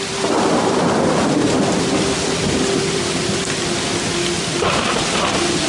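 Thunderstorm sound: rain hissing steadily as a low thunder rumble swells up about half a second in, followed by two sharp thunder cracks near the end. A faint steady held tone runs underneath.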